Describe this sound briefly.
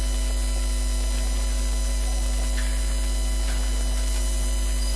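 Steady low electrical hum, mains hum in the recording, with a set of faint steady tones above it and no change throughout.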